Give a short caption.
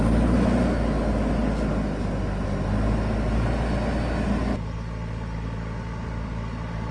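An engine running steadily and growing louder.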